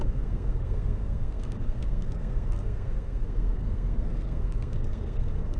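Scattered light clicks on a MacBook, in two short clusters, as the Apple menu is used to restart it, over a steady low hum.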